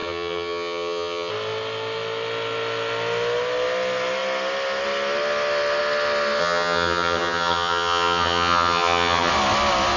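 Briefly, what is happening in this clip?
Supercharged engine of a modified 4x4 pulling truck at full throttle, hauling a weight sled. The pitch climbs steadily as it launches and gathers speed.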